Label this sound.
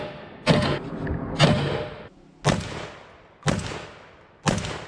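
shotgun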